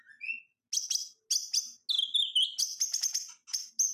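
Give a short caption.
White-rumped shama (murai batu) singing loudly in a varied string of whistled and chattering phrases.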